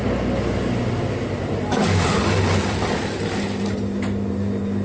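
Industrial sewing machine running, its motor giving a steady hum while stitching, with a brief louder surge about two seconds in.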